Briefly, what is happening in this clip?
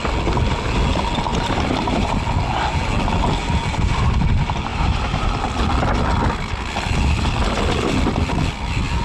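Specialized Kenevo electric mountain bike rolling down a dirt forest singletrack: tyres rumbling over earth and roots, with constant rattling and knocks from the bike as it bounces over the bumps.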